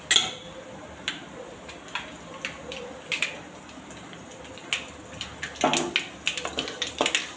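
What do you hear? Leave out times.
Mustard seeds popping in hot oil in an aluminium kadai while a spatula stirs and knocks against the pan.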